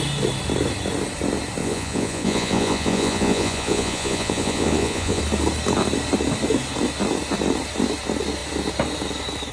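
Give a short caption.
Electric hand mixer running steadily at speed, its beaters whipping egg whites to a stiff foam in a stainless steel bowl, with a fast, even rattle of the beaters against the bowl over the motor's whine.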